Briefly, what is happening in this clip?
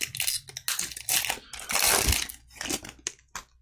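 A baseball card pack's wrapper torn open and crinkled by hand.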